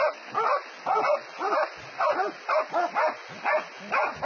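A dog barking steadily in quick, evenly spaced barks, about three a second.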